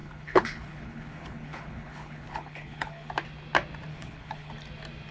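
Irregular sharp clicks and taps as a small homemade ring modulator box is handled and its push buttons pressed, over a steady low hum.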